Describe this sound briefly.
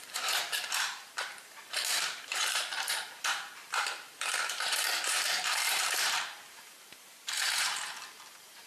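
Plastic toy semi-truck creaking and cracking under the sole of a high-heeled boot.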